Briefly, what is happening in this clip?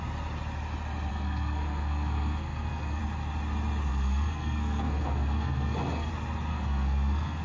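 LiuGong 50-ton crawler excavator's diesel engine running steadily.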